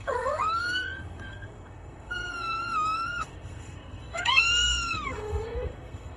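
Fluffy white longhaired cat meowing three times, each meow long and high-pitched. The first rises, the second holds nearly level with a slight wobble, and the last and loudest arches up and then drops low at its end.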